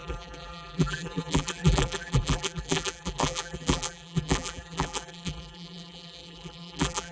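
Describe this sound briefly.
Roofing nailer driving nails through asphalt shingles. It fires a quick run of about a dozen sharp shots.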